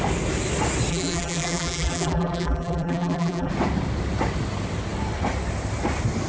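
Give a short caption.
Class 86 electric locomotive 86401 and its sleeper coaches arriving slowly.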